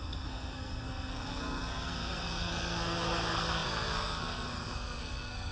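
Align T-Rex 550E electric RC helicopter in flight, its rotor and motor whine getting louder as it comes in close about halfway through, then easing off as it moves away.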